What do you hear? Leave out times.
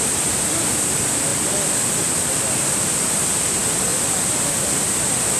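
Niagara Falls: a steady, loud roar of water pouring down and crashing onto the rocks close by.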